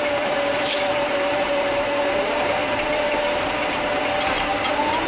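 Cat dozer running, heard from inside the cab: a steady mechanical hum with a high whine that rises in pitch about four and a half seconds in. A brief hiss about half a second in.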